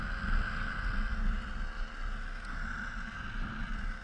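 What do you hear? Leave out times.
A steady mechanical drone over low rumble.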